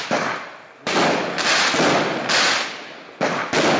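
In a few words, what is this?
firework cake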